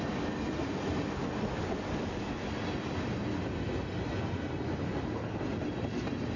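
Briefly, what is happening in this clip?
A freight train of empty aluminum ingot flatcars rolling past close by: the steady rumble and clatter of steel wheels over the rail joints, with occasional sharp clanks.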